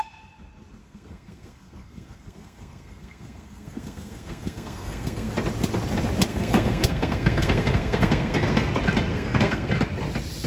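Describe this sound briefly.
GWR small prairie 2-6-2 tank engine working, with rhythmic chuffing building steadily.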